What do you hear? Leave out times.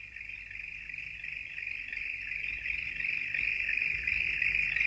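High, steady chirring of a night chorus, fading in slowly from silence and growing steadily louder.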